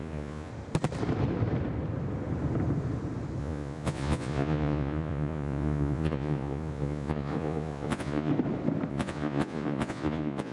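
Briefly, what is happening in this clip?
Aerial fireworks display: shells bursting one after another, with sharp bangs over a continuous low rumble.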